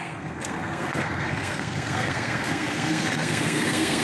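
A car approaching along a rural road, its engine and tyre noise growing steadily louder.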